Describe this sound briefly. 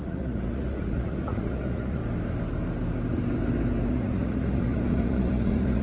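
New Flyer XDE40 diesel-electric hybrid bus pulling away and driving past.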